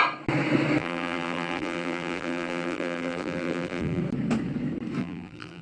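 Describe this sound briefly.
Kitchen sounds while tea is made.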